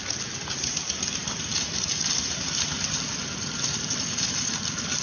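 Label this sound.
engine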